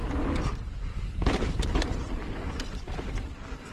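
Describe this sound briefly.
Mountain bike descending a rough trail: wind buffeting the camera's microphone over the tyres on dirt and rock, with frequent clattering knocks from the bike's parts.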